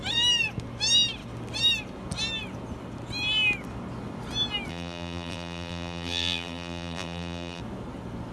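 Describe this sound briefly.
A kitten trapped inside a washing machine meowing repeatedly in short, very high cries, each rising and falling in pitch.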